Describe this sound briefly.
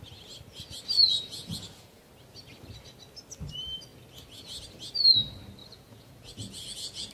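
Small songbirds calling.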